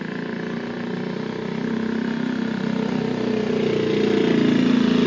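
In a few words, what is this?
rooster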